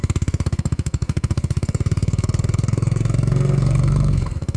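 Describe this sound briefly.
2018 Yamaha SR400's air-cooled single-cylinder engine through a Goods tapered-cone slip-on muffler.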